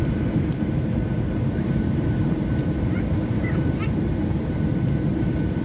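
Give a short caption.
Cabin noise inside a Boeing 737-900ER on final approach: the steady roar of airflow and its CFM56-7B turbofan engines, with a few thin steady whining tones above it.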